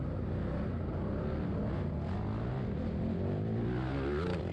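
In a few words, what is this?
ATV engine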